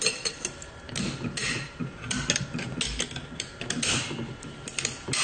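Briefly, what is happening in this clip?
Steel snap ring being worked by hand into its groove in a 4L80E forward clutch drum, over the pressure plate: irregular light metallic clicks and scrapes.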